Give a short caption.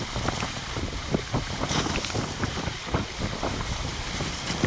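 Wind buffeting the microphone over water rushing and splashing along the hull of a Weta trimaran sailing at speed. The noise swells and dips unevenly, with irregular splashes of spray.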